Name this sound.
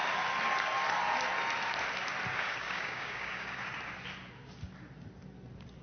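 applause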